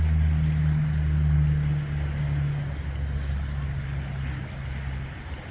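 Low, steady drone of a distant military reconnaissance aircraft's engines, sinking slightly in pitch and fading.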